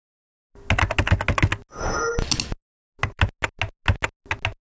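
Computer keyboard typing: a quick run of keystrokes about a second in, then a louder click, then single keystrokes at about five a second in the second half as a password is typed.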